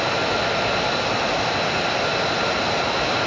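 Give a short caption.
F-35A Lightning II's Pratt & Whitney F135 turbofan running on the ground: a steady rushing noise with a high whine.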